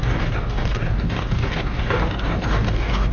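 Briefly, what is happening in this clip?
Rain falling on a moving car, a dense crackle of drops over the steady low rumble of the car and its tyres on the wet road.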